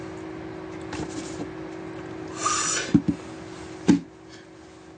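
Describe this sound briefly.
Handling noise from a Bible being picked up and moved by hand.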